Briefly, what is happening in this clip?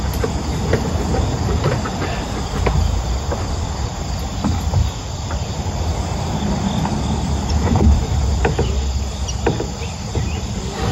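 Crickets chirping steadily in the background, with scattered light knocks and taps from work on the wooden dog shelter.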